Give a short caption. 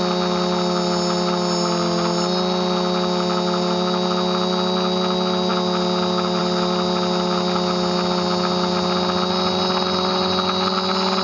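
DJI F450 quadcopter's electric motors and propellers whining steadily in flight, heard up close from a camera on the frame.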